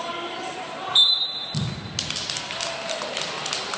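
A referee's whistle blows one short, high blast a little over a second in, followed by a thud, then a run of scattered hand claps.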